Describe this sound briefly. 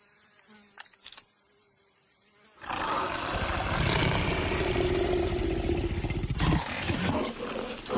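A faint steady insect-like drone.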